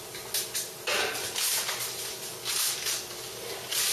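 Foil-covered metal roasting pan set down on an oven's wire rack, with a sharp knock about a second in, then a few lighter clinks and scrapes as it is pushed in.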